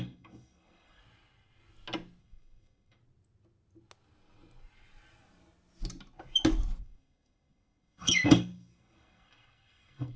Sound effects > Objects / House appliances
A-B Wooden stove door opening and closing
Subject : An A-B recording of a Wood stove / fireplace door opening and closing. Date YMD : 2025 04 19 Location : Gergueil France. Hardware : Tascam FR-AV2, Rode NT5 in a A-B 17 or 20cm configuration. Weather : Processing : Trimmed and Normalized in Audacity.
2025, A-B, AB, Closing, Door, Fireplace, FR-AV2, indoor, NT5, Opening, Rode, Tasam